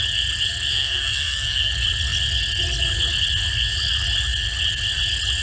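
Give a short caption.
Steady night chorus of insects and frogs: several unbroken high-pitched trills at once, with short chirps scattered over them and a few brief lower calls.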